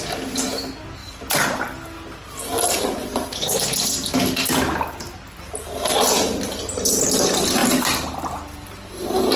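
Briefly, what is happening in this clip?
Water rushing and splashing in a small tub as die-cast toy cars drop in, with bubbling, in several surges.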